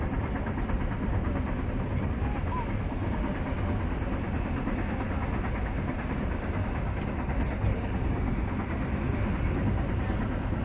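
Metra commuter train running steadily along the rails: a continuous low rumble with wheel and rail noise.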